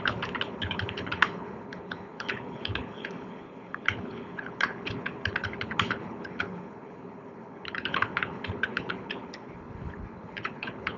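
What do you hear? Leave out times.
Typing on a computer keyboard: runs of quick keystrokes in bursts, with short pauses between them.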